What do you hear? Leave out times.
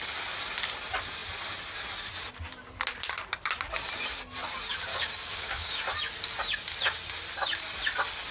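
Steel knife blade, forged from spring steel, being sharpened by hand on a wet whetstone: a steady scraping of metal on stone with a few short breaks.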